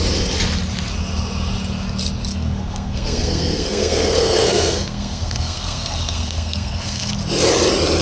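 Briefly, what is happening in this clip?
A cobra hissing in long breaths.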